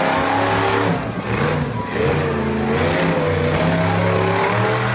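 Monster truck engine revving loud, its pitch rising and falling as the truck drives.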